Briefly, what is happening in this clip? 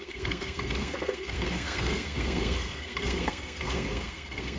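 A motor scooter's small engine running just after being repaired, when before it would not start: a dense, steady running sound with a low rumble.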